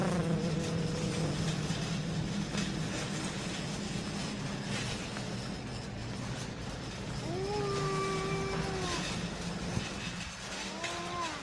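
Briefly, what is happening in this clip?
Shopping cart rolling fast over a hard store floor, a steady rumble and rattle of its wheels and wire basket.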